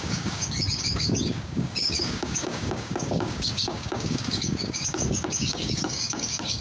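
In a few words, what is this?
hammer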